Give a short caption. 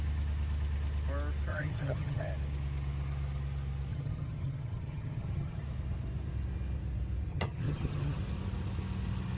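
The 5.7-litre Hemi V8 of a 2014 Ram 1500 idling steadily and running smooth.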